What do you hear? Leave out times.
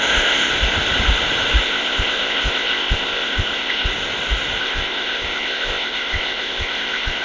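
Steady rush of creek water spilling over a low concrete dam, with frequent soft low thumps underneath.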